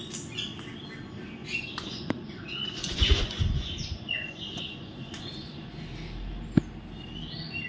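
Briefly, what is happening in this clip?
Pet parakeets chirping and squawking in many short calls throughout, with a few sharp knocks.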